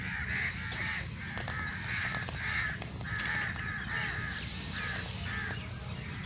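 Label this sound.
crow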